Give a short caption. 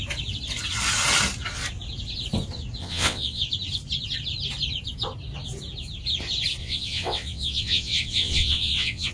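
A pen of several-week-old chicks peeping, many high cheeps overlapping without pause.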